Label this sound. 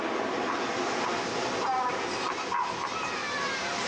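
jet aircraft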